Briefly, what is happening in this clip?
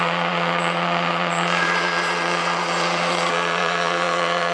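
Jointer running steadily with a low motor hum while a board is fed across its cutterhead.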